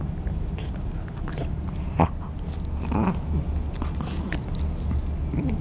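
A dog gnawing on a chew: scattered crunches and clicks of teeth on the chew, with one sharp snap about one and a half seconds in.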